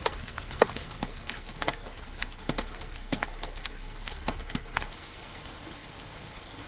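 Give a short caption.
Rain falling steadily.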